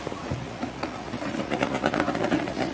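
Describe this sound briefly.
Small plastic ball rolling and rattling around the circular plastic track of a cat scratcher toy.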